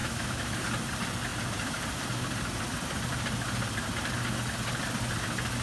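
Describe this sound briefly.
Combine harvester running steadily while harvesting standing grain: a loud, even engine drone with a strong low hum.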